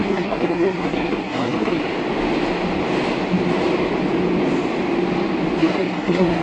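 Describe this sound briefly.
Moscow Metro Rusich (81-740/741) articulated train running at speed through a tunnel, heard inside an empty car: a loud, steady rumble and hum of the wheels and running gear.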